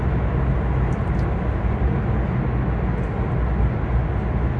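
Steady low road rumble and engine noise heard from inside a car driving through a road tunnel.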